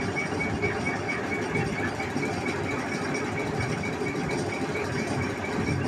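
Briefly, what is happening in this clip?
Common-rail diesel injector test bench running with a steady, rapid mechanical chatter as a repaired VW Polo diesel injector is tested on it.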